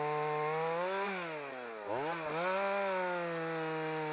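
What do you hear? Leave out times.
Partner 540 two-stroke chainsaw cutting through birch logs at high revs, its engine note dipping and recovering several times as the chain works through the wood.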